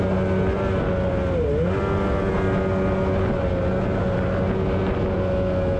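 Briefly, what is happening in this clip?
Two-stroke engine of a mini Superjet jet boat running steadily under way.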